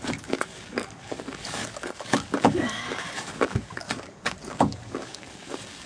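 A large knife chopping through a pile of leafy greens on a plastic sheet: an irregular run of short cutting strokes.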